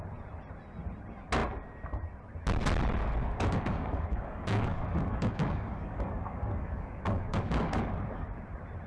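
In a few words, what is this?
fireworks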